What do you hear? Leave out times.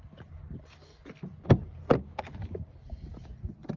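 A low steady hum.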